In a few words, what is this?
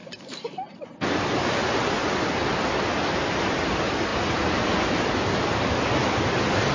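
rushing noise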